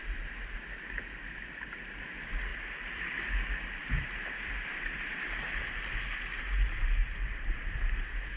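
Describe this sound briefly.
Whitewater rushing past a slalom kayak on a whitewater course, with paddle blades splashing into the water now and then and wind rumbling on the microphone. The water grows steadily louder as the boat runs into rougher rapids.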